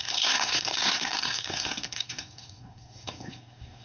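Crinkling and rustling of a baseball-card pack's wrapper as it is torn open and the cards are handled. The sound is loud for about two seconds, then trails off to faint shuffling of the card stack.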